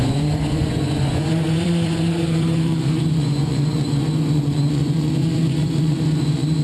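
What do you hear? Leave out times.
Quadcopter's electric motors and propellers, heard close up from a camera on the frame.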